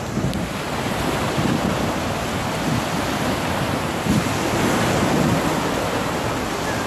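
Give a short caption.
Small waves breaking and washing up onto a sandy beach, a steady surf hiss that swells and fades as each wave runs in, with wind buffeting the microphone.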